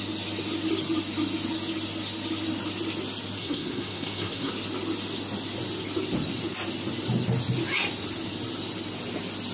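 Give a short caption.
A steady hiss underneath, with a handful of short knocks and thumps from cats scrambling in a bathtub.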